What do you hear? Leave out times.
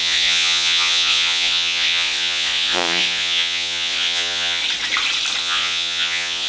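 French fries deep-frying in hot oil in a wok, just dropped in.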